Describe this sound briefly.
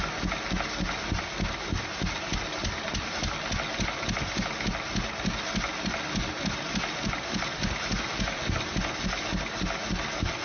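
Lister D single-cylinder stationary engine running slowly and evenly at its lowest speed, the governor almost out, with a steady beat of exhaust pulses from the silencer.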